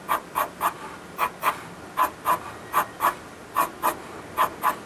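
Charcoal sketching pencil stroking on drawing paper, faint short scratchy strokes mostly in pairs, about every three-quarters of a second, as an edge is pressed in darker.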